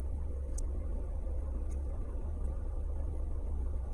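Steady low rumble with no speech, with a couple of faint brief ticks about one and two seconds in.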